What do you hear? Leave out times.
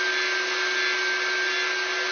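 CNC router's spindle motor running at steady high speed with a constant whine while its bit carves a relief into a wooden board.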